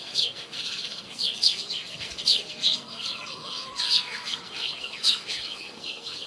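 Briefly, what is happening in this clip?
Small birds chirping: many short, high chirps repeating irregularly throughout.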